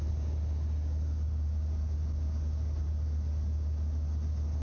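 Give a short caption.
Steady low drone of a Citroën CX six-wheeler driving at speed, heard from inside the cabin: engine and road noise without let-up.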